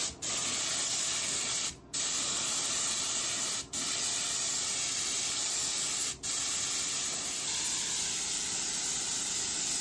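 Compressed-air spray gun hissing steadily as it sprays paint, with four brief breaks in the spray.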